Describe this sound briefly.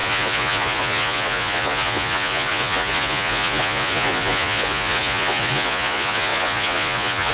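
Steady rain pattering, from a forest rain background track, with light crinkles and taps of paper and stickers being handled.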